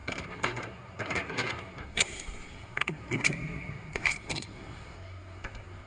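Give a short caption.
Metal pressure-washer hose fittings clinking and rattling as they are handled and connected.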